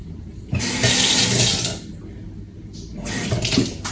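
Water running from a tap for about a second to wet a paper towel, then a shorter, quieter run of water near the end.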